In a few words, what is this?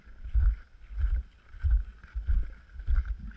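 footsteps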